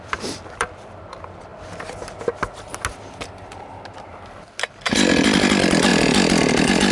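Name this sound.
chainsaw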